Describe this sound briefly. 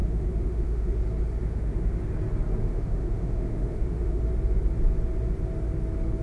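A 2016 VW Golf GTI Performance's 2.0-litre turbocharged four-cylinder engine and road noise heard from inside the cabin while driving at town speeds.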